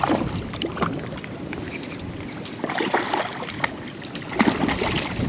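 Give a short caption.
Water splashing and sloshing in irregular bursts.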